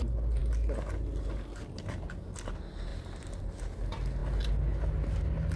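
Footsteps crunching on loose stones and gravel, with scattered clicks of stones underfoot over a low rumble that grows a little louder near the end.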